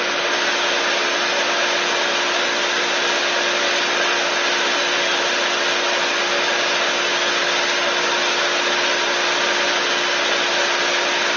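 Epilog laser cutter running as it cuts a rocket body tube on its rotary attachment: a steady rushing air noise with a steady hum.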